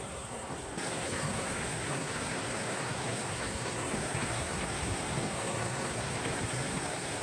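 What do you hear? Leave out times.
Shallow river water rushing steadily over a low stone weir, a continuous even rush of water.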